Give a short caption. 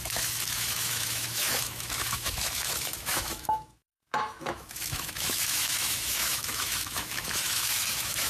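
Foam-bead slime (floam) being squeezed, kneaded and pulled apart by hand, crackling with many small pops and tearing sounds.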